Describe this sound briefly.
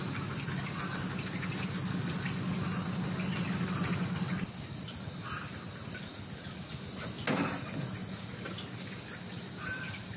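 Insects making a steady, high-pitched drone.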